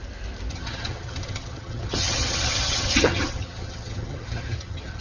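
Kitchen tap running briefly, for about a second starting roughly two seconds in, as the emptied beef-broth container is rinsed out with water. A low steady hum sits underneath.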